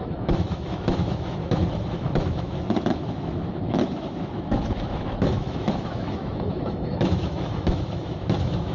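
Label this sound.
fireworks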